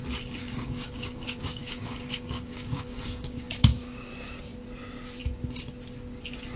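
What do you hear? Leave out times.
Spice jar rolled and pressed over self-hardening clay in a silicone mould: faint, rapid scraping and rubbing.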